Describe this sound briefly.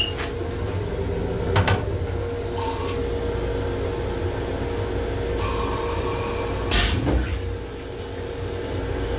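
Flush cycle of a Long Island Rail Road M7 railcar toilet: water sprays into the stainless-steel bowl in several hissing spells.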